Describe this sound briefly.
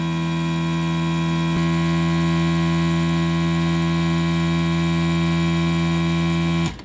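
Electric vacuum pump of a desoldering gun running with a steady hum while it sucks molten solder from a shield seam.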